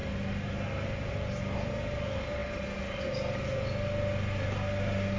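Stationary Rhaetian Railway ABe 8/12 Allegra electric multiple unit humming at the platform: a steady low electrical hum with a fainter higher tone over it, growing a little louder near the end.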